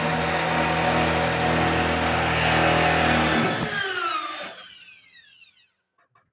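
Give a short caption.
Corded electric drill running at full speed.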